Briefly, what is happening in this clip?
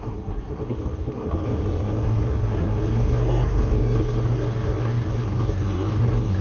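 Motorcycle engine running steadily while the bike is ridden.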